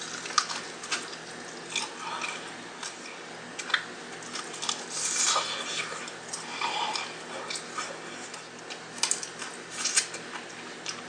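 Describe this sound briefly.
Close-miked eating of Popeyes fried chicken: irregular crisp crunches as the breaded crust is bitten and torn, between softer chewing and mouth sounds.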